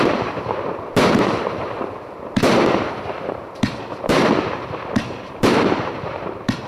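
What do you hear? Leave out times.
A 250-shot fan-pattern firework cake of 1 to 1.25 inch tubes firing continuously.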